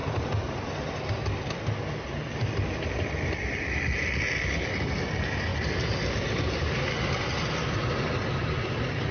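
00 gauge model trains running on track: a steady low rumble of wheels and motors with irregular clicking over the rail joints. About four seconds in, a higher motor whine swells as a small tank locomotive passes close.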